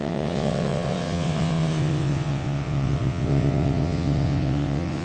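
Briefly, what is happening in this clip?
Sport motorcycle engines revving hard around a race circuit, the engine pitch repeatedly climbing under acceleration and dropping off into the corners.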